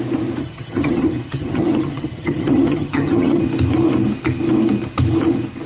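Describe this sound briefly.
A freshly cut steel thread being screwed onto its mating part by hand in a trial fit.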